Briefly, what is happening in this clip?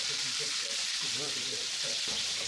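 Duck breasts sizzling steadily in hot fat in a frying pan, while a metal spoon bastes the fat over their tops.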